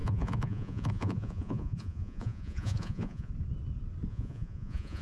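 Steady low wind rumble on the microphone, with irregular sharp clicks and knocks while a hooked bass is fought and reeled in on a baitcasting rod.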